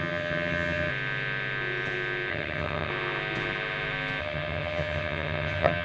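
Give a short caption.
A quiet held chord from the worship band's instruments, steady and slowly fading.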